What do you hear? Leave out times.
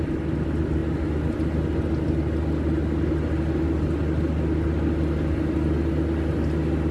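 Steady machinery drone with a constant low hum and a steady mid-pitched tone, unchanging in level.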